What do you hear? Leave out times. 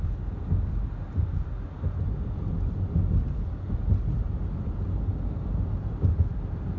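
Car cabin noise while driving: a steady low rumble of engine and tyres on the road, heard from inside the car.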